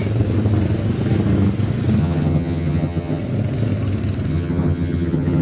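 Motorcycle and truck engines running at low speed in slow street traffic, a steady low drone.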